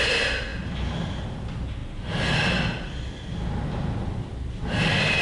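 A woman's paced exercise breathing: three short, airy breaths about two and a half seconds apart, timed to the legs reaching out and the knees drawing in.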